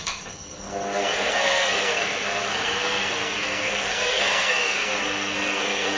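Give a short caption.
Rotary polisher with a wool pad buffing cutting compound on a car's painted bonnet.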